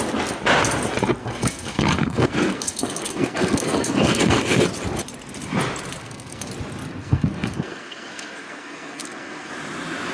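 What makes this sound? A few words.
plastic box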